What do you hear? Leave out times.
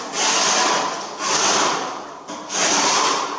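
Steel notched trowel scraping tile adhesive across the floor, combing it into ridged beds for floor tiles.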